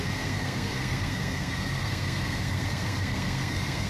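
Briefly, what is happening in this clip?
Classic cars idling in line, the nearest an early-1960s Cadillac convertible with its big V8 running steadily.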